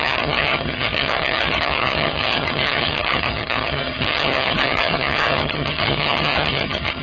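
Hail falling heavily: a continuous dense clatter of hailstones striking corrugated sheeting and the ground, with many sharp individual hits.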